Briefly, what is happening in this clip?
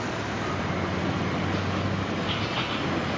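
Caterpillar 6015B hydraulic excavator travelling on its steel crawler tracks.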